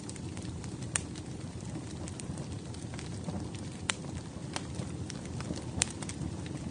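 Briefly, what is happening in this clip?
Crackling wood fire: a steady low rumble of burning logs with scattered sharp pops, a few of them louder than the rest.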